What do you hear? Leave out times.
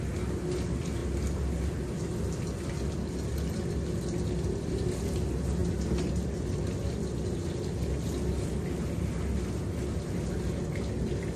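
Water running steadily from a handheld shower sprayer over a wet dog's coat in a stainless-steel tub, rinsing out conditioner.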